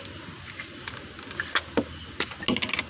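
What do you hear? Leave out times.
Small clicks and taps of a diving flashlight's metal parts being handled as it is taken apart.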